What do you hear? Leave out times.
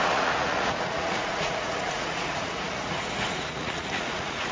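British Rail Class 60 diesel locomotive 60059 passing close by under power, its eight-cylinder Mirrlees diesel engine working hard.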